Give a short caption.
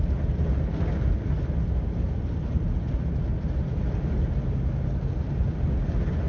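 Car driving through a snowstorm, heard from inside the cabin.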